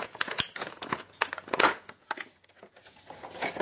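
Clear plastic toy packaging crinkling and crackling as it is handled to get a figure out, in quick irregular crackles with a louder crinkle just under two seconds in.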